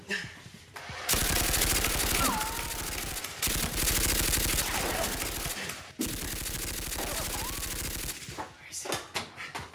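Rapid automatic gunfire in three long bursts of about two seconds each, with a short cry over the first and the last burst.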